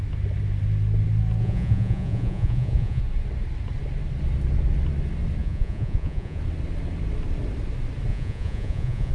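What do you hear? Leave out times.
Car driving on a rain-soaked road, heard from inside the cabin: steady engine and tyre rumble.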